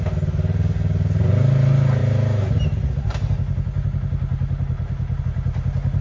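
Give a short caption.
Side-by-side UTV engine running while crawling over rock ledges, its pitch rising and falling with the throttle.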